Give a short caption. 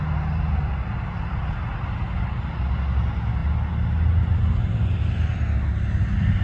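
Steady low diesel rumble mixed with road traffic: cars and trucks on the road beside the track and a distant diesel locomotive approaching.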